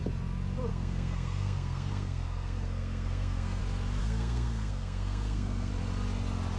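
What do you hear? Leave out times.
Can-Am Maverick R side-by-side's engine running steadily at low revs as it drives down the trail.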